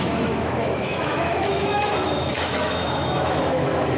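Voices talking quietly, with one sharp click about two and a half seconds in.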